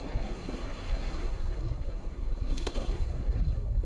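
Seawater washing against jetty rocks, with wind buffeting the microphone in a heavy low rumble. A single sharp click sounds near the end.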